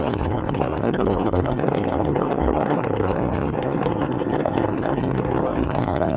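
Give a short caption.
Steady, loud wind rushing over the microphone on a bicycle descending at about 55–60 km/h.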